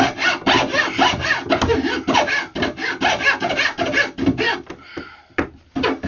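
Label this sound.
hand saw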